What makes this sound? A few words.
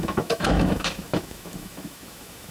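TV wall mount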